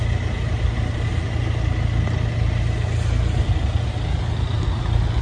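Steady low outdoor rumble at the closed level crossing, with a faint steady high tone that fades out about two seconds in; no train is passing.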